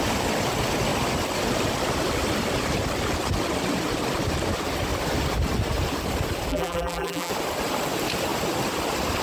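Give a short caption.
Steady rush of water noise, typical of heavy rain pouring down in a mountain storm, with wind gusting on the microphone as uneven low thumps.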